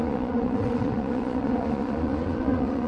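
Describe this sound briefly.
Seoul Line 8 subway train running through a tunnel, heard from inside the car: a continuous rumble of wheels on rails with steady humming tones.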